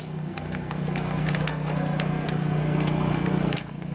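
A nearby engine running at a steady pitch, growing a little louder and then cutting off abruptly near the end, with faint clicks over it.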